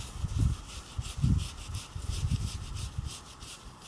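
Paintbrush bristles scrubbing a bicycle chain soaked in petrol to degrease it, a quick rasping stroke about four times a second, with soft knocks mixed in.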